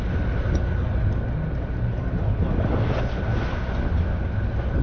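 Fishing boat's engine running steadily: a low rumble under an even wash of noise, with a faint steady high whine.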